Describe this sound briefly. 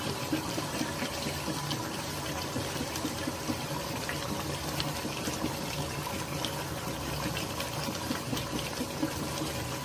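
Chicken pieces and tomato slices simmering in their juices in an aluminium pot, a steady watery sizzle, with a few light clicks of a slotted spoon against the pot.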